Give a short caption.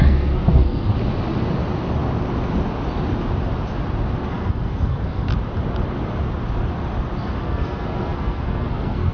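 City street traffic noise.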